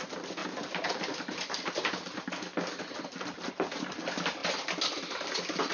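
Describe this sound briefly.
A group of pigeons cooing continuously in a small loft, with many short clicks and taps as the birds move and peck on the floor.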